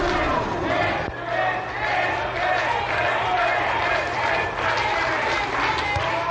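Indistinct voices over the arena's background sound, with a single sharp knock just under a second in.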